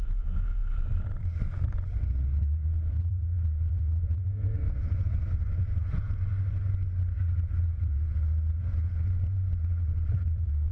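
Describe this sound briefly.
2014 Jeep Cherokee driving off-road over dirt and rock, its engine and tyres heard through a camera mounted on the outside of the vehicle, with a heavy low rumble.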